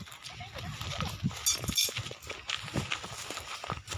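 Footsteps on dry ground: irregular soft knocks and scuffs, with two sharp clicks about two seconds in as the loudest sounds.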